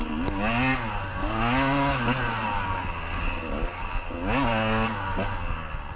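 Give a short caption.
KTM 150 two-stroke dirt bike engine being ridden hard, revving up and falling back over and over.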